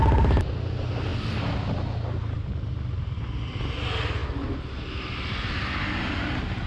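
Royal Enfield Himalayan's single-cylinder engine running at cruising speed, with wind and road noise over the helmet microphone. An oncoming truck rushes past close by about four seconds in, and its noise swells again as it goes by.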